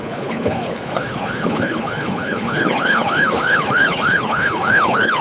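U.S. Coast Guard boat's siren in a fast yelp, about three rising-and-falling wails a second. It starts about a second in and grows louder toward the end, over a steady rush of wind and water.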